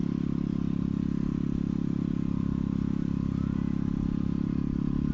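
An engine running steadily at an even speed, a constant low hum.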